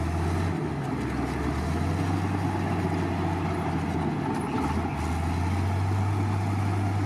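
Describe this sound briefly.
Heavy diesel engine running steadily with a low hum. Its pitch drops briefly and comes back up several times.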